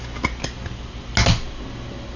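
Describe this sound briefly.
Chromium Panini Prizm soccer cards being handled on a tabletop playmat: scattered faint clicks, taps and slides of card stock.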